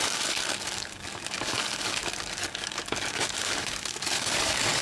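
Tissue paper and packing material rustling and crinkling as a wrapped parcel is handled, with scattered small crackles and taps.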